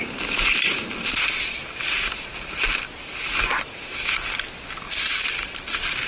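Footsteps crunching through snow at a steady walking pace, about one step every three-quarters of a second, with a sharp click about half a second in.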